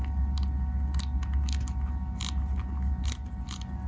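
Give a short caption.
Clicker on the spool tension knob of a Maguro Karambit 100HSL baitcasting reel, clicking as the knob is turned by hand.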